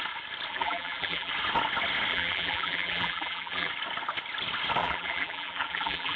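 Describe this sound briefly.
Choppy sea water rushing and splashing against a sea kayak's hull and deck as it moves through the waves.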